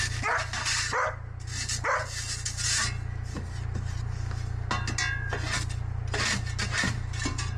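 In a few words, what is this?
dog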